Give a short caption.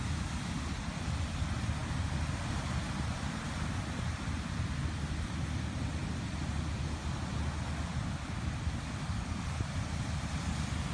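Heavy storm surf breaking and churning steadily, mixed with a deep rumble of wind on the microphone.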